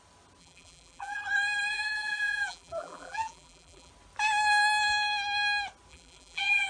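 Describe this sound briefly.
Black Bombay cat meowing: four long, drawn-out meows of steady pitch, the first short.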